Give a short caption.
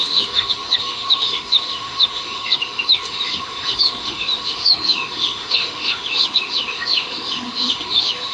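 A large flock of young chicks peeping continuously, many short falling peeps overlapping into a dense chorus.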